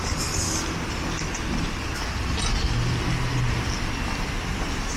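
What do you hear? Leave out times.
Street traffic.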